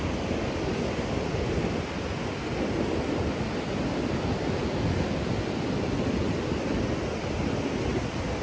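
Steady rush of ocean surf breaking along a sandy beach, mixed with wind on the microphone.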